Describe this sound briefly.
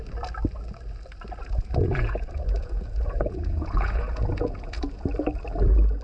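Underwater sound picked up by a submerged camera: a steady low rumble of moving water with irregular gurgles and scattered sharp clicks.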